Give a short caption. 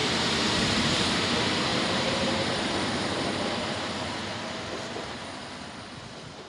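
Diesel railcar pulling away.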